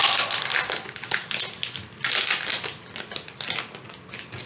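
Foil wrapper of a Yu-Gi-Oh booster pack crinkling and crackling as it is opened and handled. The crackles are densest over the first second and a half, come again in a burst a little after two seconds, then fade to a few faint rustles.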